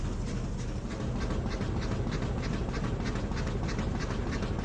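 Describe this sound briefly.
Steam locomotive of a rack railway working uphill, a steady, evenly repeating mechanical rhythm with a constant low rumble underneath.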